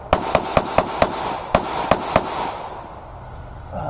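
Rifle with a Franklin Armory BSFIII binary trigger firing a rapid string: five shots at about four a second, a short pause, then three more, each shot followed by a short echo.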